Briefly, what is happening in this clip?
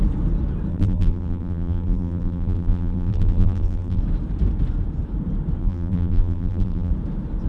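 Cabin noise of a BMW car driving over a bumpy road: a steady low rumble of engine and tyres that swells and eases, with a few light knocks and rattles scattered through it.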